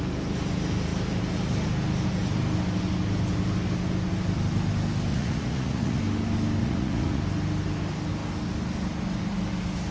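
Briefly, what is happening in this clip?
A steady low mechanical hum runs on without a break, with no clear source in view.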